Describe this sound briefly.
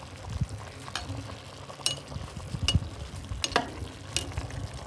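A metal slotted spoon scraping and tapping against a metal pot of hot rice as butter is stirred in, with a low sizzle underneath.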